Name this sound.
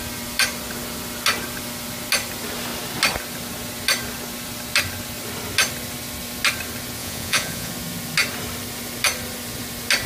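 clockwork mechanism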